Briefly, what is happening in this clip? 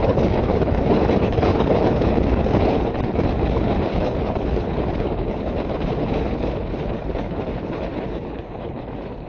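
Wind rushing over the microphone of an Aprilia Sportcity Cube 250 scooter under way, mixed with the running of its engine.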